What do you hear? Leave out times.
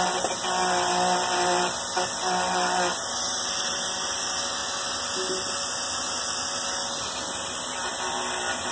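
Steady electrical hum and hiss.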